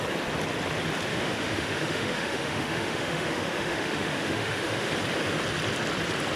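Floodwater gushing over a small dam and down a swollen creek: a steady, loud rush of water.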